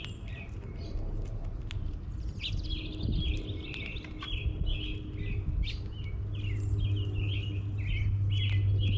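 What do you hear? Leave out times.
Small birds chirping in quick series of short, repeated notes.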